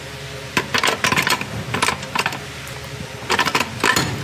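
Quick runs of metallic clicks and clinks as steel gearbox parts are handled in the open transmission housing, in two bursts, the second one loudest.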